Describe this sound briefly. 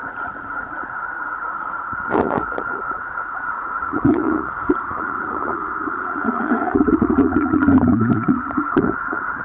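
Underwater audio from a camera submerged in a lake: muffled water noise with scattered knocks and thumps.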